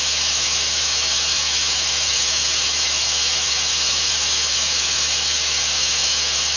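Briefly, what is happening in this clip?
Compressed-air-powered, explosion-proof Spillmaster 200 vacuum (120 cfm) running flat out, a loud, steady rushing hiss with a faint low hum underneath, as its hose sucks up barley grass powder.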